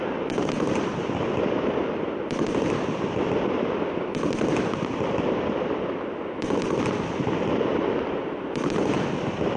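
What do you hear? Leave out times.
A 96-shot, 1.2-inch fireworks cake firing one shot after another.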